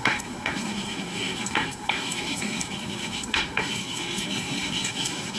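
Chalk on a chalkboard while writing: a few faint, sharp taps in pairs as the chalk strikes the board, over a low hiss.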